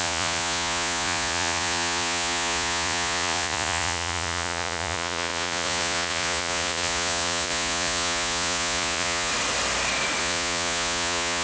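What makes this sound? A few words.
road traffic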